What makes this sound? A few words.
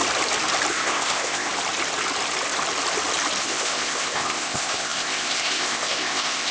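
stream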